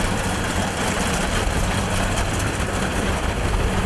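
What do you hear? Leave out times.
Kubota DC-70 rice combine harvester working in the field: its diesel engine and threshing machinery run with a steady, loud drone.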